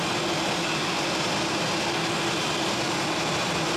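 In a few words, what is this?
jet engine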